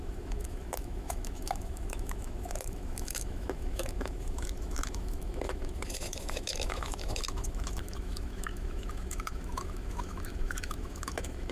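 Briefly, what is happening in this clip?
Close-up bites and chewing of a white chalky clay bar: irregular dry crunches and sharp clicks, over a steady low hum.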